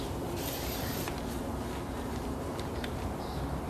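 Steady low outdoor background hum with a few faint clicks and rustles as a folding camp chair's pole frame and fabric are handled.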